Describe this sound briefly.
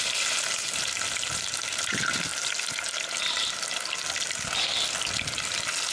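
Masala-coated mackerel pieces deep-frying in groundnut oil in a clay pot: a steady sizzle thick with fine crackling pops.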